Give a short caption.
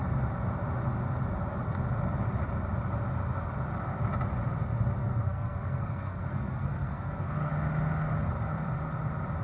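Ferrari California's V8 exhaust, heard from the rear of the car, running steadily at a low cruising pace.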